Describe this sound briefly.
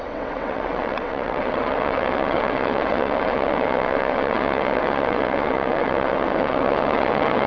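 Diesel locomotives running at a station.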